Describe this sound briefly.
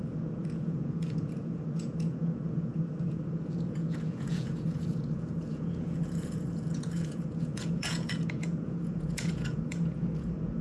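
Steady low hum throughout, with scattered small metallic clicks and taps from a screwdriver and small parts being handled while a small FPV drone is worked on at the bench, a few of them in quick clusters.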